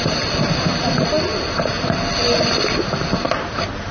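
Steady recording hiss and room noise, with a few scattered clicks and knocks and faint background voices.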